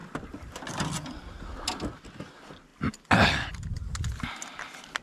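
Scattered knocks and clatter of handling on a fishing boat while a hooked peacock bass is brought in. About three seconds in there is a sharp knock, then a loud, short rushing burst.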